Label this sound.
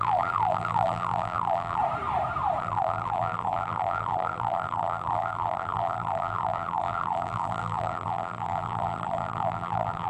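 siren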